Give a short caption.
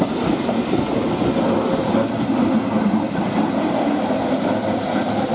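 Heritage train passing at speed, hauled by Metropolitan Railway steam tank locomotive No. 1 with wooden-bodied carriages and an electric locomotive at the rear. Its wheels rumble and click over the rail joints, louder as the carriages go by.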